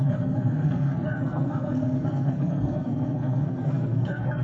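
A police car's engine and tyre noise at highway speed, a steady drone heard from inside the car.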